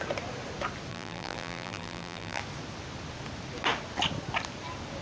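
A few sharp plastic clicks and taps from handling a small pot of fart putty, spread out with quiet between them, the loudest about three and a half seconds in.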